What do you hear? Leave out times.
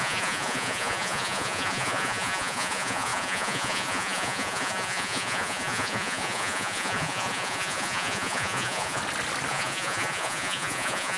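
Steady rain falling on trees, grass and puddles: an even hiss dotted with many small drop ticks.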